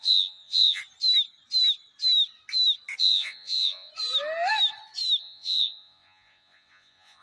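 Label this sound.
bird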